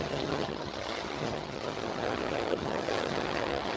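Small waves washing and splashing among jetty rocks, with wind buffeting the microphone.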